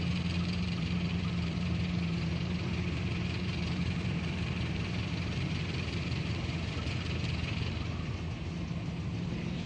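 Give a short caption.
A CC 201 (GE U18C) diesel-electric locomotive's engine working as it shunts a rake of covered clinker wagons at walking pace.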